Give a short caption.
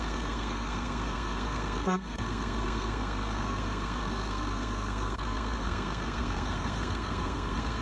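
Shantui crawler bulldozer's diesel engine running steadily under load as it pushes a blade of dirt.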